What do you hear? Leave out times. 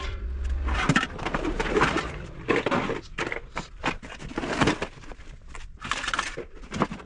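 A pile of junk being moved about by hand: continual clattering, knocking and rustling of plastic bags, pipes, wire and containers, with a few sharper knocks.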